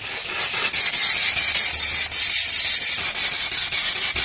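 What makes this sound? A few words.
spray paint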